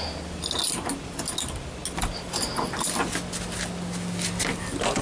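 Scattered short clicks and light jingling rattles from things being carried and handled, over a steady low hum.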